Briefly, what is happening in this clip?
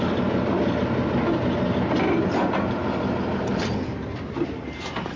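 Truck engine running at low revs as the ute creeps back under the slide-on camper.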